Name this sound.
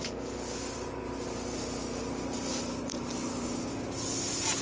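machine hum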